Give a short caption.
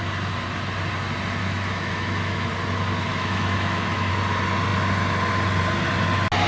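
Diesel engines of a farm tractor and a rice combine harvester running steadily.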